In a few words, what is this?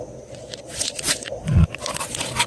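slime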